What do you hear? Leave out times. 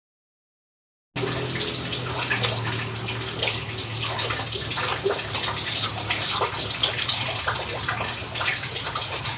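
Close-miked eating by hand: chewing, with small wet mouth clicks and crackles as fried catfish and rice are eaten, over a steady hiss of rain and a low hum.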